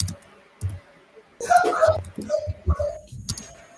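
Irregular clicks and light taps, several a second, with a short stretch of faint, indistinct voice in the middle.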